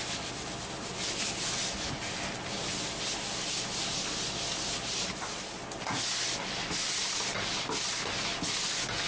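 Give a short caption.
Mop rubbing on a wooden kitchen floor. It starts as a steady scrubbing.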